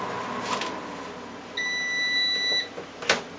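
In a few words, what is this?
air fryer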